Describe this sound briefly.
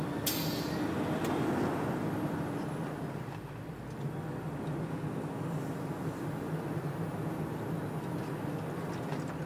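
Heavy truck's engine running steadily, heard from inside the cab as it drives over rough, muddy ground.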